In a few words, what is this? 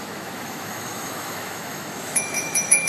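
bicycle bell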